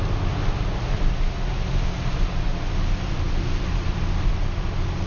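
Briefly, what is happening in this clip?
Steady drone of a vehicle driving on a highway in heavy rain, heard from inside: a low engine and tyre hum under a constant hiss of rain and spray off the wet road.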